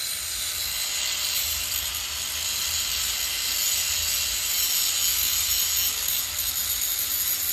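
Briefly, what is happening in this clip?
Handheld electric angle grinder with its disc on a steel exhaust pipe, making a continuous high grinding screech with a faint motor whine. It eases off briefly a few times as the disc is lifted from the metal.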